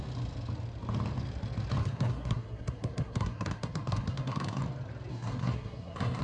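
Vintage motorcycle engines running at low speed and being blipped as the bikes are ridden slowly through a cone course, with a rapid run of sharp cracks through the middle.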